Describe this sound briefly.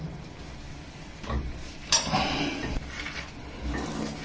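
Metal clinks and scraping as a radiator return valve is unscrewed by hand from its threaded fitting, a pipe wrench clamped on the fitting. A few short clinks.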